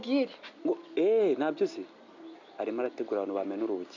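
Dialogue: a voice speaking, with a drawn-out rising-and-falling exclamation about a second in, then more speech near the end.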